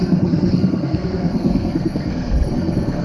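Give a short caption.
Small outboard motor running steadily at low speed, pushing a small boat slowly along the water.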